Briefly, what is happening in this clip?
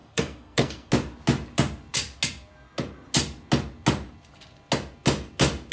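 Hammer striking repeatedly while a curtain track is fixed along the top of a window frame.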